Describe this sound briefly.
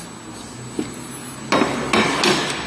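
Hard plastic engine-bay covers knocking and clicking as they are handled and fitted.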